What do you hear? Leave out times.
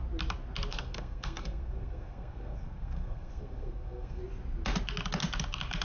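Typing on a computer keyboard: two runs of rapid key clicks.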